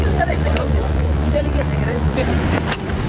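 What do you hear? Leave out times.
Several people talking over one another, with a steady low rumble underneath.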